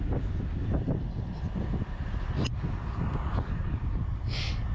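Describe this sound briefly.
Wind rumbling on the microphone.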